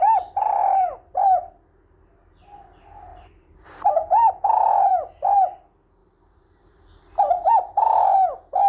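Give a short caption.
Spotted dove (cu gáy) cooing.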